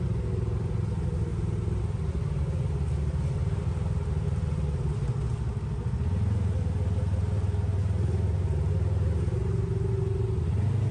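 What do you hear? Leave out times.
Dune buggy's engine running steadily at cruising speed, heard from on board the open buggy.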